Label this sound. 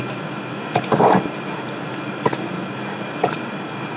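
computer mouse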